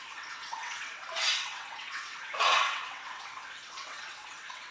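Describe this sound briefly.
Plastic cheese molds full of wet curd being turned and set down, with repeated knocks and clatter and the slosh and drip of whey. Several sharp knocks.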